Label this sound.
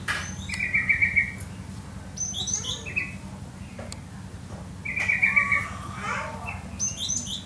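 songbird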